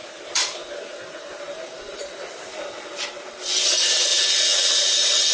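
Electric shaver running inside a bathroom cabinet, the buzz taken for a neighbour's hammer drill: a faint steady hum that turns suddenly loud about four seconds in. A sharp click comes about half a second in and a softer knock about three seconds in.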